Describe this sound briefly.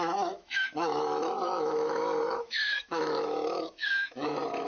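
Donkey braying.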